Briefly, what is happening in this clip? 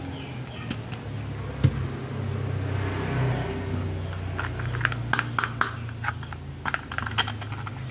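Small hard plastic toys and accessories clicking and tapping as they are handled and set down, in irregular clusters of sharp clicks, over a steady low hum.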